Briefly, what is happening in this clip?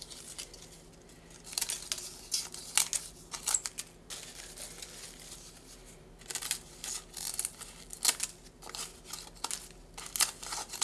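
Kitchen scissors snipping dried pollack skin into bite-size pieces over a stainless steel bowl: a run of irregular sharp snips, some in quick clusters.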